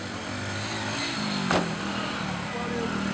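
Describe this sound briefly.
Busy street noise: motorcycle and vehicle engines running among a crowd's voices.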